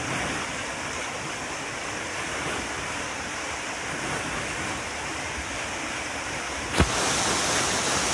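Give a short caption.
Whitewater of a river rapid rushing, a steady even noise.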